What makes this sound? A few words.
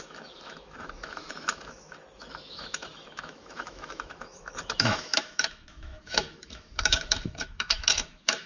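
bolt and tools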